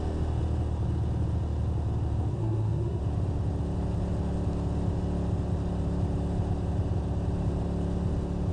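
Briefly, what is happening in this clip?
Ducati Monster 620's air-cooled L-twin engine running steadily under way.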